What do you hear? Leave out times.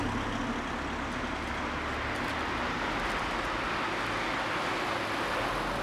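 Street traffic: cars driving past, a steady rush of tyre and engine noise with low rumbles that swell and fade as each car passes.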